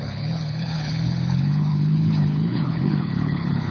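A motor vehicle engine running, its pitch rising a little around the middle and then settling.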